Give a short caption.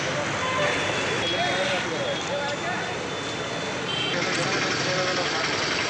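Busy street traffic noise with people talking.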